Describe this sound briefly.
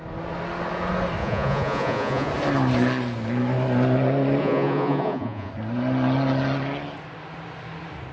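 Mitsubishi Lancer Evolution rally car's turbocharged four-cylinder engine at hard throttle on gravel, the revs climbing and dropping again and again as the driver shifts and lifts for corners. Gravel and tyre noise runs under the engine note.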